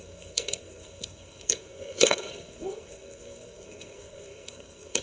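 Airsoft gas blowback 1911 pistol firing: one loud sharp crack about two seconds in, with a second snap right after as the slide cycles. A few light clicks and rustles of gear come before and after.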